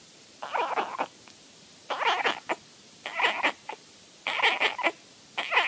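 Newborn kitten crying: five short, high mews, a little over a second apart.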